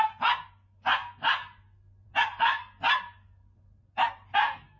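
A dog barking in quick pairs and threes: about ten short, sharp barks with brief pauses between the clusters.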